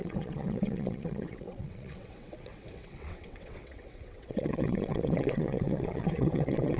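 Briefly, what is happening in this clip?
Scuba diver breathing underwater through a regulator.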